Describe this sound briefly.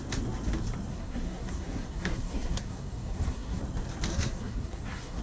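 Steady low rumble of the Duquesne Incline's cable-hauled funicular car riding down its rails, heard from inside the car, with scattered clicks and knocks from the running gear.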